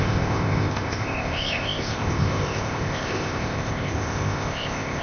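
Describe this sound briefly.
Low steady background hiss with faint, scattered bird chirps and a couple of faint clicks.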